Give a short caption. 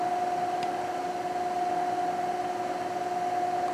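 A steady hum with a constant mid-pitched whine over an even hiss, unchanging throughout.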